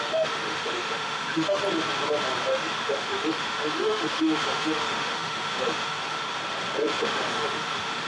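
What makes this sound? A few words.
voice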